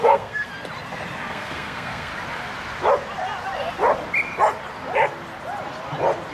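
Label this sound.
dog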